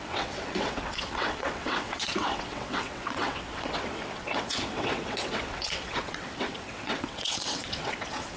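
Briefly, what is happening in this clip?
Close-miked eating: irregular crisp crunches and bites with chewing in between.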